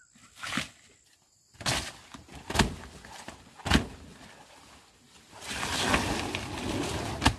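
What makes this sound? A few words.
knocks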